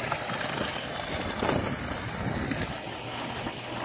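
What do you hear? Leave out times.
Water pumped through a pipe over the bank pours steadily into the pond and splashes on the surface, with a steady mechanical hum underneath.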